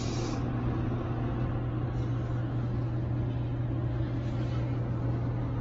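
Steady low hum over an even background hiss, unchanging throughout: room tone with no distinct events.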